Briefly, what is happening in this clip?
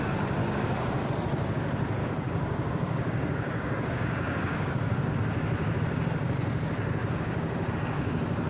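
Honda Forza 300 scooter's single-cylinder engine idling steadily while stopped in traffic, with surrounding traffic noise. The engine breathes through a baffled aftermarket exhaust.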